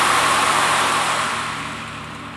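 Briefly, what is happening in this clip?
Ocean drum: beads rolled across the drumhead in five swelling, wave-like surges of hiss, over the steady low hum of a ringing gong.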